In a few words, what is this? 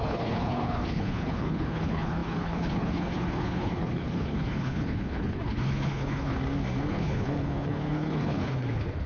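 race car engine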